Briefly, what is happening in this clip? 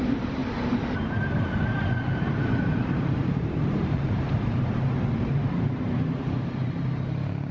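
Steady city road traffic.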